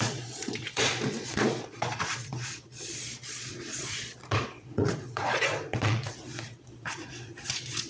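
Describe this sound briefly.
Paper being rubbed and smoothed flat as the endpaper is pressed down onto a planner cover: quick irregular scraping strokes, with a few sharp clicks.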